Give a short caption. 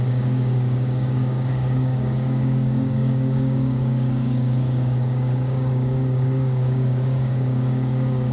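Jeep engine roaring at a steady pitch under heavy load, climbing a steep, rough road of more than 30 degrees.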